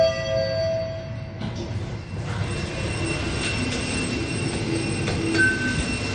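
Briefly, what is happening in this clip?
Mitsubishi passenger elevator stopping at a floor.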